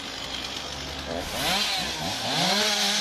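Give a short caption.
Water from a small waterfall splashing down a snowy bank, an even rushing hiss.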